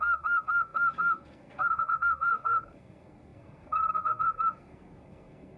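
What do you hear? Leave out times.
Zebra dove (perkutut) singing loudly.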